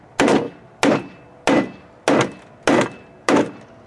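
Claw hammer striking a plywood board and the metal fitting set in it: about seven even blows, roughly two-thirds of a second apart, each with a short ring.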